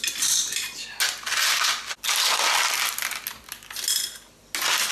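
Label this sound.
pebbles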